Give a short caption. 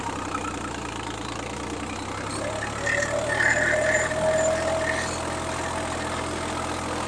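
Swaraj 855 FE tractor's three-cylinder diesel engine running steadily under load while pulling a tillage implement through the soil; its fuel injection pump has been modified and it runs without a turbo.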